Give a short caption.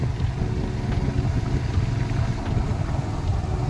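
Motorcycle engine running steadily while riding, a constant low hum.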